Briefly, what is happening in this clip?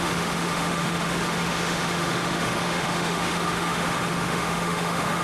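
Steady low hum with an even hiss and faint high tones, unchanging throughout.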